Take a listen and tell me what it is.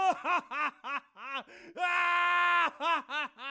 Sound effects > Human sounds and actions
Mad scientist laughing crazy